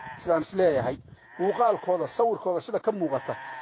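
Speech only: a man talking in a recorded voice clip, with short pauses between phrases.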